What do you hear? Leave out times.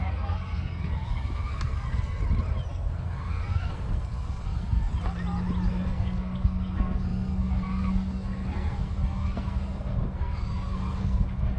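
Background chatter of several people talking outdoors, over a steady low hum.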